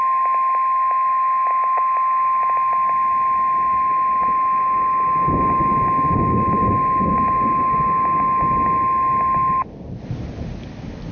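NOAA Weather Radio warning alarm tone: one steady, piercing 1050 Hz tone through a radio speaker, lasting about ten seconds and then cutting off. It signals that a warning broadcast, here a severe thunderstorm warning, is about to follow. A low rumble sits beneath the tone from about five and a half to seven and a half seconds in.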